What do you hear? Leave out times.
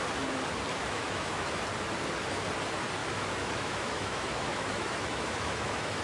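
Steady rushing of a shallow river flowing over stones, an even noise that holds level throughout.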